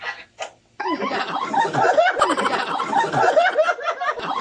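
A group of people bursting into laughter about a second in, several voices laughing over one another.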